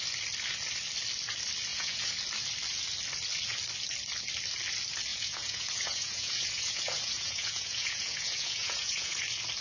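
Whole liwalo fish frying in hot oil in an aluminium wok: a steady sizzle with scattered light pops.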